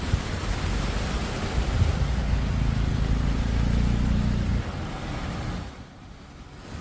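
Steady rushing noise of floodwater and rain, with the low rumble of a vehicle engine driving through the water in the middle; the noise drops away about five and a half seconds in.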